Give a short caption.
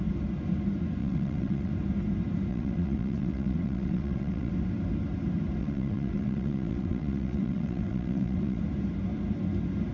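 Inside the cabin of a Boeing 737-800 over the wing while it taxis: a steady rumble of its CFM56-7B engines at low thrust and the rolling airframe.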